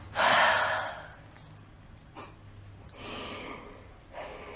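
A woman breathing heavily: one loud exhaled sigh about half a second in, then three softer breaths.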